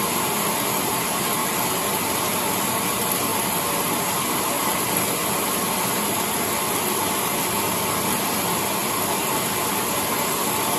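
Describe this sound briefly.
Late-1970s Maytag A806 top-loading washing machine running steadily with a large load of sheets: an even whir and wash of water, with no change in pace.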